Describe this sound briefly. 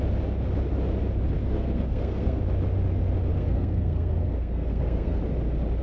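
2005 Suzuki SV650's 645 cc V-twin engine running while riding at speed, heavy wind rushing over the microphone.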